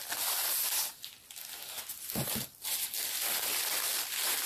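Plastic packaging crinkling and rustling as it is handled and opened, in irregular bursts, with a couple of soft knocks about halfway through.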